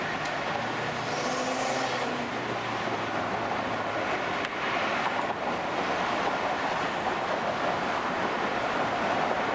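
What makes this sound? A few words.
road traffic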